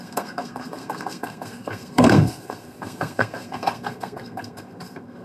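A single loud, heavy thump about one and a half seconds in, amid a string of light clicks and taps.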